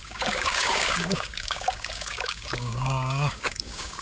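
Hands squelching and splashing in thick muddy water at the bottom of a dug hole, feeling for fish in the mud. A short held vocal sound comes about three seconds in.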